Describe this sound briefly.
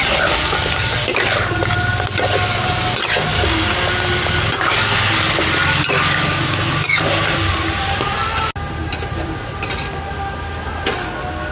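Pork ribs and pineapple chunks sizzling in a hot wok while a metal utensil stirs and scrapes them, with many sharp clicks against the pan.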